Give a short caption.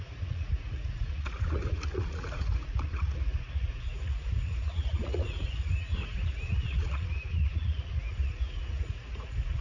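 Outdoor ambience by a pond: wind rumbling on the microphone.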